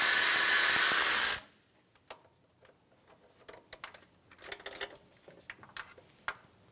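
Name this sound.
electric ratchet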